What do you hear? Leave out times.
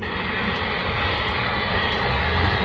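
Inside the cab of a 2002 Ford F-350's 7.3 L Powerstroke V8 turbodiesel pickup driving at about 40 mph: steady engine, road and driveline noise with a low drone. It carries the driveline shudder that the owner blames partly on a misaligned driveshaft, still there but less bad since the carrier bearing drop bracket went in.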